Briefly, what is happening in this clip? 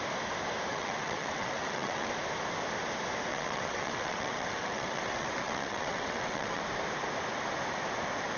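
Large cascading waterfall rushing: a steady, even noise of falling water.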